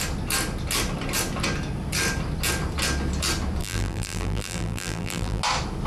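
Hand ratchet clicking as it turns a small nut off an engine wire terminal, a steady run of about two to three clicks a second, with one louder click about five and a half seconds in.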